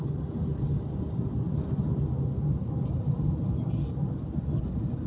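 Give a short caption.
Steady rumble of a car's engine and tyres on the road, heard from inside the cabin.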